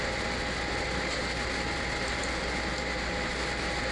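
Steady background hiss with a faint, even whine underneath; no strike or other distinct event.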